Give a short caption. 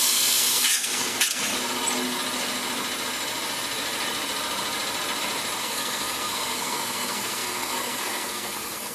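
Roll-In TF1420 pneumatic-feed vertical bandsaw.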